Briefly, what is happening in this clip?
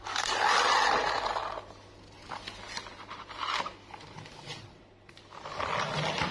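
A hard plastic toy train being handled and turned over: scattered clicks and taps of plastic.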